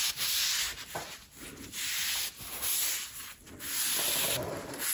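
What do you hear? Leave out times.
Microfibre cloth scrubbed hard over a quartz worktop with abrasive Bar Keepers Friend powder, giving a scratchy rubbing sound.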